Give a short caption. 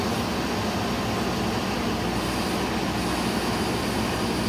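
JCB 3DX backhoe loader's diesel engine running steadily at working revs while the backhoe arm digs soil from a trench. A few faint clicks sound over it.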